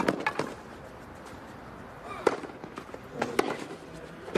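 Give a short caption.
A tennis rally on a clay court.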